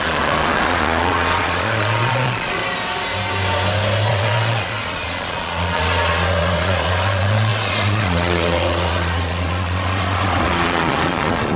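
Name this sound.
truck convoy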